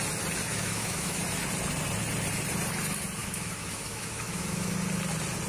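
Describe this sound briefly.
Water tanker truck's engine running steadily as water gushes from its rear spray bar and splashes onto the dirt road.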